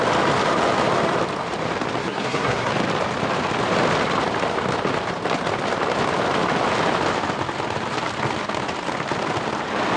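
Hail and heavy rain pelting a sailboat's deck, the dock and the harbour water: a dense, steady clatter of countless small hits, swelling and easing in gusts.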